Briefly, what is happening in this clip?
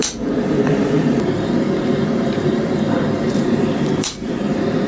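Hand hammer striking a hot-cut chisel into a red-hot steel bar on an anvil, cutting a slot for a knife guard.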